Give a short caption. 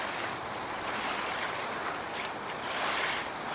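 A steady rushing noise, with a couple of faint ticks.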